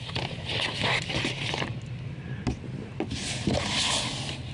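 Cardboard packing sheets and comic books being handled in a shipping carton: sliding and rustling, with a run of sharp taps and knocks. The loudest knock comes a little before four seconds in, and a rustle follows as the stacked comics are flicked through.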